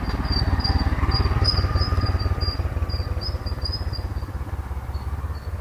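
A small motorcycle passes close by, its engine getting louder and then fading over a few seconds. Behind it an insect keeps up a high chirp, about three times a second.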